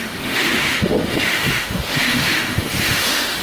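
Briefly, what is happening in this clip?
Passenger train of Swiss SBB coaches passing through the station at speed. It starts quiet, with a faint steady whine and a rising rumble as it approaches.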